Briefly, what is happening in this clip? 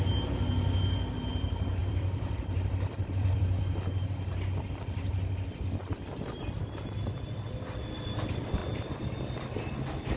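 Freight train of open coal wagons moving off slowly behind a diesel locomotive powered by an EMD 645 engine.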